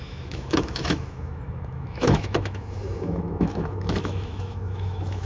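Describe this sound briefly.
Seatbelt webbing on a 1999 Ford Ranger winding back into its pillar retractor.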